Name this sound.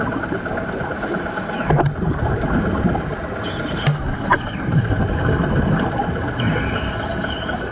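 underwater ambience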